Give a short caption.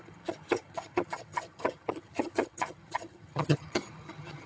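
Kitchen knife cutting a red bell pepper into strips on a wooden chopping board.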